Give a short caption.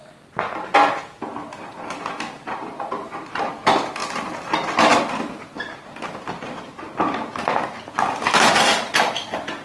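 A 100 mm cloth sanding belt is being slid off and onto the rollers of a Lombarte BDX48 belt-and-disc sander, with the belt tension released and the motor off.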